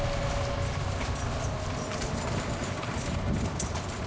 Horse Carriage Through Edfu Egypt
Horse carriage ride through streets of Edfu Egypt
carriage, coach, ambient, ride, temple, soundscape, Nile, city, streets, field-recording, crowd, ambience, traffic, equine, atmosphere, horses, clip, ambiance, hooves, Egypt, Arabic, general-noise, clop, urban, horse, buggy, street, Edfu, people, noise